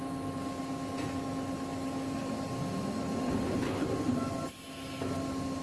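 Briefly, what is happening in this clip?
Automatic heat transfer printing line running, with the printing machine and its loading robot arm working.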